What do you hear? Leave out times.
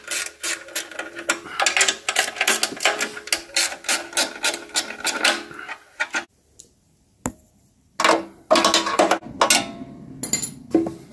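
Compressed air hissing through a fluid evacuator.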